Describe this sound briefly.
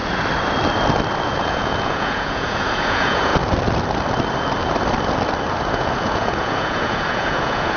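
Air rushing over a Skywalker FPV airplane in flight, heard from its onboard camera, with a faint steady high whine above the rush.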